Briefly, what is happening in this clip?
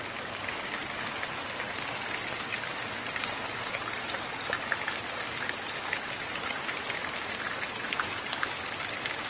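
Steady rain falling on trees, leaves and the ground.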